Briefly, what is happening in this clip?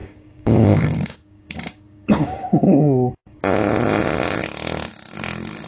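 A run of farts: three or four short, separate blasts, some of them pitched and wavering.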